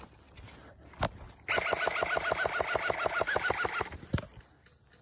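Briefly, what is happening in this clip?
Airsoft gun firing three full-auto bursts, each a rapid, even rattle of shots over a whine.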